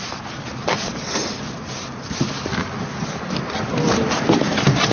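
Kick scooter's wheels rolling over asphalt, a steady rough rumble broken by several sharp knocks.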